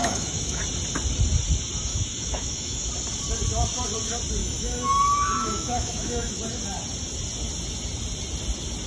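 Distant, indistinct voices of people in the street, over a steady high hiss and a low rumble on the phone microphone.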